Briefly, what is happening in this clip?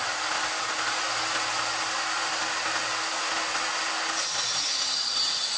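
A few light knocks.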